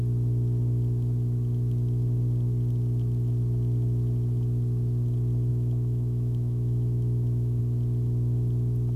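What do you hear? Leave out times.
Steady low electrical hum, a strong deep tone with a stack of evenly spaced higher tones, not changing at all.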